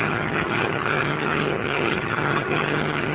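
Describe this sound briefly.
A cow being hand-milked: streams of milk squirting from the teats into a steel pail half full of foamy milk, a steady frothy hiss.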